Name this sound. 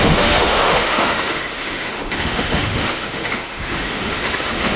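skis on snow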